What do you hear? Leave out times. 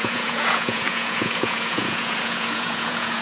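Steady rushing spray of a pond's aerating fountain, with a low steady hum underneath.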